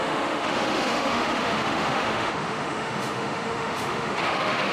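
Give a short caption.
Steady hissing, rushing background noise of a working restaurant kitchen.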